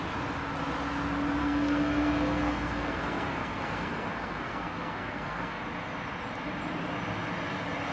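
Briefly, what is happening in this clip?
A fire engine on an emergency run drives past.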